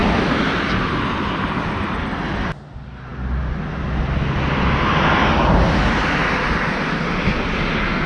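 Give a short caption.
Steady rushing noise of a passing vehicle.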